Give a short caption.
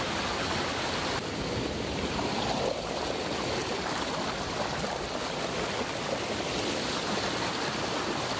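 Shallow rocky river rushing over boulders and small rapids.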